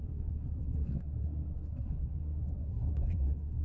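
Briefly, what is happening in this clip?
Train running along the rails, heard from inside the locomotive cab: a steady low rumble and engine drone, with irregular knocks and rattles from the wheels and cab.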